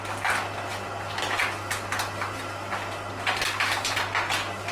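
Granular jelly powder being shaken from a plastic packet onto a plate: a string of irregular soft rustles and ticks as the packet crinkles and the grains fall.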